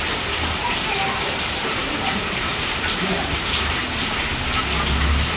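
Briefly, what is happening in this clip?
Steady rain falling: a constant hiss sprinkled with many sharp drop ticks.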